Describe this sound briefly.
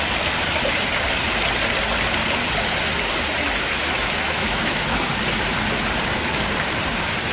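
Water from a sculpted stone wall fountain splashing steadily into its basin, an even, continuous sound of falling water.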